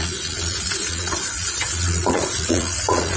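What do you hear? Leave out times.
Sliced onion sizzling in hot oil in a non-stick kadhai while a wooden spatula stirs it, with short scrapes of the spatula against the pan, over a steady low hum.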